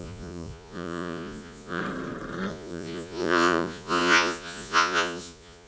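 Newfoundland puppies growling as they play-wrestle, rising in the second half into several loud, sharp barks. It is play-fighting, not aggression.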